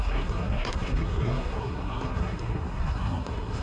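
Indistinct voices of several people talking at a distance over a steady low rumble, with a sharp click about a second in.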